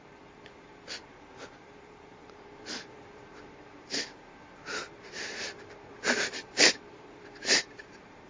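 A man's sharp sniffs and sobbing breaths as he fights back tears: short breaths, a few at first, then closer together and louder, the loudest about six and a half seconds in.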